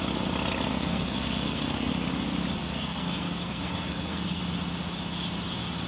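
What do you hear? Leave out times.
A steady low rumble with a constant hum in it, with faint, short, high chirps scattered over it.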